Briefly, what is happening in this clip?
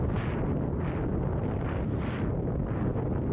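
Wind buffeting the microphone, with the rushing hiss of sliding fast over snow. Both are loud and steady.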